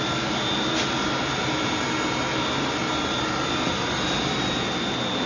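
A powered-up Doosan MV-3016L vertical machining center humming steadily, with a thin high whine held at one pitch and a faint click about half a second in.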